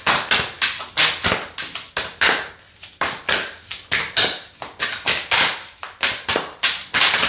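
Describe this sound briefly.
A deck of cards being shuffled by hand.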